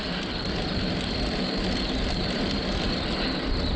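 Steady wind rushing over the microphone of a camera on a moving bicycle, with a low, uneven rumble from the buffeting.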